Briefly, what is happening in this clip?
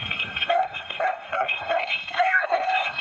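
Hunting dogs giving tongue in a chase.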